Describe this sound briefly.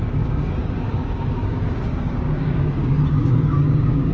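Steady cabin noise inside an Airbus A380 in cruise flight: a low rumble of airflow and engines.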